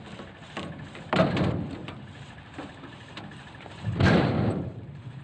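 A heavy felled semal (silk-cotton) tree trunk being dragged by a wire rope up onto a tractor trolley's bed, with two heavy thuds about three seconds apart as it shifts and lands, over a tractor engine running.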